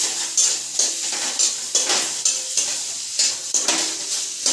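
A spatula scraping and stirring rice frying in a steel kadai over a steady sizzle. The strokes come irregularly, about two a second.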